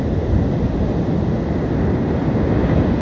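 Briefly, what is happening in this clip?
Sea surf washing on the beach, with wind buffeting the microphone.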